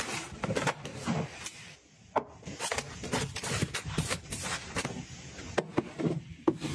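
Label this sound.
packaging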